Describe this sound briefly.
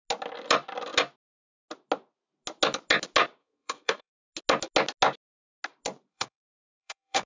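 Small magnetic balls clicking and clacking as they snap together, in quick clusters of sharp clicks as strips of balls are pressed onto a wall of balls.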